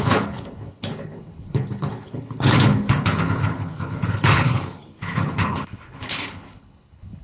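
Sheet-metal tumble dryer drum being handled: a run of irregular scraping and knocking noises, the loudest about three seconds in and again near five seconds, with a short sharp one past six seconds.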